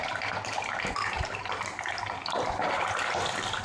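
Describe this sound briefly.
Freshly added raw mutton liver sizzling in hot oil in a wok: a steady, wet-sounding sizzle full of small crackles. A spatula stirs through the pieces.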